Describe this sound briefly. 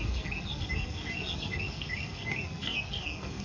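Small birds chirping in quick repeated runs of short notes over a low, steady outdoor rumble.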